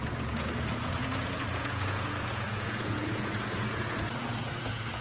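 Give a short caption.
HO-scale model train running past on its track, its wheels clattering along the rails.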